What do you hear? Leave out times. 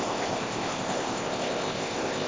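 Water cascading steadily over rocks in a small waterfall and stream, a continuous rushing.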